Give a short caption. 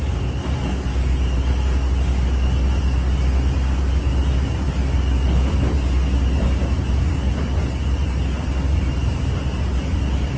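Open sightseeing rail cart running through a railway tunnel: a steady engine drone and a low rumble of wheels on the rails, echoing off the tunnel walls.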